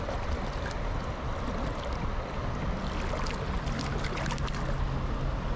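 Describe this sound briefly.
Shallow creek water running over gravel, a steady wash close to the water's surface, with a low rumble underneath and a few brief splashes.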